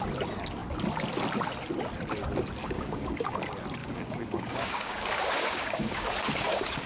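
Water splashing and sloshing with scattered small knocks, busier for a stretch about five seconds in.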